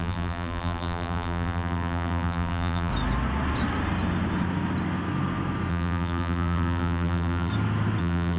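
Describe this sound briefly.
Heavy diesel earthmoving machinery running steadily under work.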